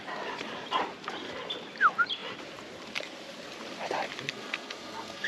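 German shorthaired pointer whining in a few short, high whimpers that slide down or up in pitch, with scattered clicks and rustles.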